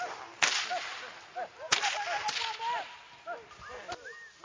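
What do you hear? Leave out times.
Stockwhip cracks during a cattle muster.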